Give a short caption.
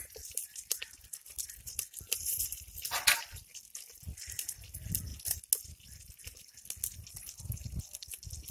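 Small onions frying in oil in a clay pot, with scattered crackling and sizzling throughout.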